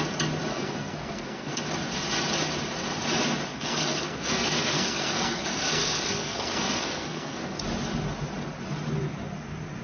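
Downburst storm: torrential wind-driven rain lashing against a window in surging gusts, heaviest in the middle and easing toward the end, with a few sharp ticks.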